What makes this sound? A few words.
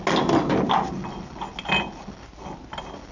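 gear shaft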